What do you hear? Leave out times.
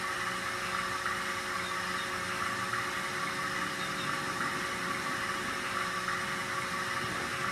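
RCA 3700F cassette deck's tape transport running: a steady mechanical whir from the drive motor, belt and capstan flywheel.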